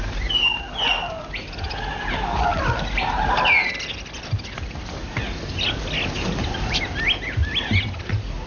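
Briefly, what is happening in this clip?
Dense jungle soundscape: many short bird chirps and animal-like cries, one after another, over a steady low rumble.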